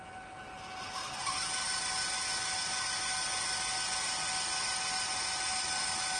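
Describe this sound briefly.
Losmandy GM811G equatorial mount slewing under its motor drive.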